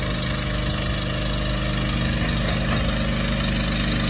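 Diesel engine of a Mitsubishi Fuso water tanker truck running steadily, with a constant hiss of water jetting from its spray nozzles onto the road.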